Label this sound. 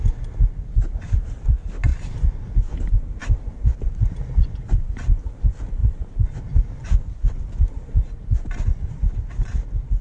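footsteps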